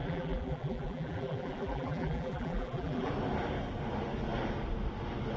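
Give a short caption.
Steady jet noise of an Airbus A330-243 with its Rolls-Royce Trent 700 turbofans, flying low on final approach with the landing gear down.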